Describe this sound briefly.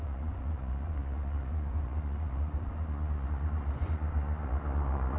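Outdoor street ambience: a steady low rumble with a vehicle passing by.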